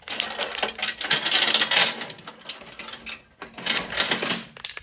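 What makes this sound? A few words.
spray can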